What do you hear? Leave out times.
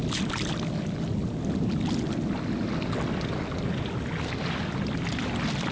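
Water sloshing steadily as a hunter in waders wades through shallow lake water, with a few light knocks.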